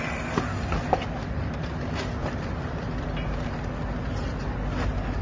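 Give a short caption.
Steady low hum of a hydraulic baler running.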